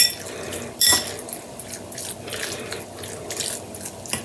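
Metal fork clinking twice against a ceramic bowl, about a second apart, each a short ringing clink, as it tosses shredded salt cod.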